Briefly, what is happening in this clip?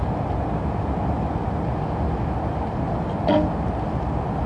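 A recurve bow shot.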